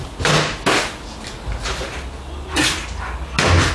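Sharp knocks of hard objects striking: two in quick succession about half a second in, and two more near the end, the last the loudest.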